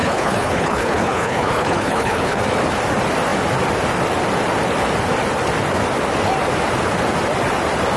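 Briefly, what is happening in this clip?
River water rushing steadily.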